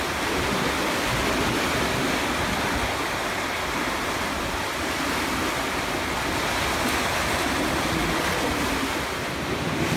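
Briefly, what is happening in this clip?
Small sea waves breaking and washing over a shallow rocky shoreline, a steady rushing wash that swells now and then, with wind rumbling on the microphone.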